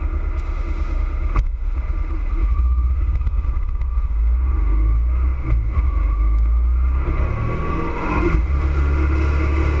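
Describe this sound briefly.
Motorcycle engine heard from onboard at speed, under heavy wind rumble on the microphone.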